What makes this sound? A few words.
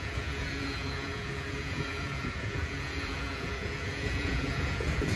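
freight train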